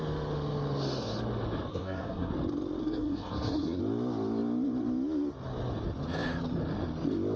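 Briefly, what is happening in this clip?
GasGas two-stroke motocross bike ridden hard, its engine note climbing and dropping again and again as it accelerates and backs off.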